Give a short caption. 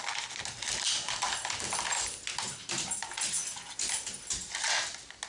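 A dog barking and whining at intervals.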